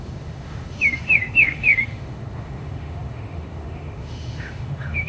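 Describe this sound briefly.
Northern mockingbird singing: a string of varied phrases, each a quick run of repeated notes, with pauses between them.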